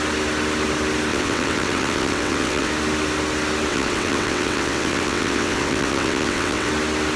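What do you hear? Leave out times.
Steady machine hum: a few fixed low tones under an even hiss, unchanging.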